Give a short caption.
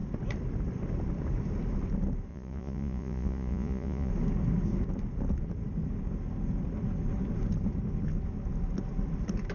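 Wind rushing over a bike-mounted camera microphone at racing speed of about 42 km/h, with tyre and road noise from the bicycle in a criterium group.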